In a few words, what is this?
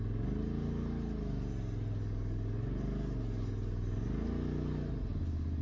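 UTV engine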